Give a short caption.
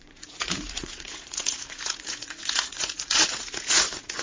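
Foil trading-card pack wrappers crinkled and torn open by hand.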